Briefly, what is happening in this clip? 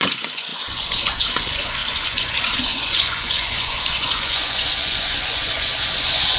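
A hatchet splitting wood on a chopping stump.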